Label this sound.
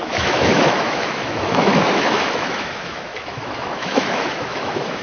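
waves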